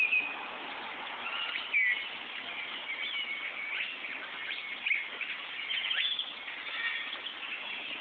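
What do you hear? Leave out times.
Small birds singing.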